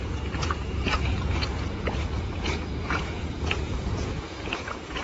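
Outdoor street ambience while walking: a low rumble that drops off about four seconds in, with scattered short light ticks.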